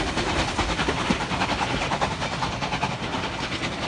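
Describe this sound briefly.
Steam-hauled heritage passenger carriages rumbling and clattering past on the rails, the sound fading steadily as the train draws away.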